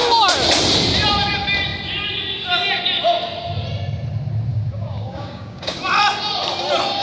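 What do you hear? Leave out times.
Several thuds of wrestlers' bodies hitting the wrestling ring.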